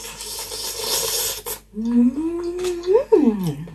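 A woman eating spicy food makes a long, airy sucking sound at her mouth for nearly two seconds. She then hums a long closed-mouth 'mmm' that rises in pitch, holds and drops sharply.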